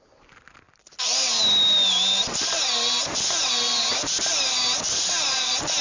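Electric drill boring a deep hole into a wooden workbench top, starting about a second in. The motor's pitch sags under load and recovers about six times as the bit is lifted again and again to clear the chips. It stops just before the end.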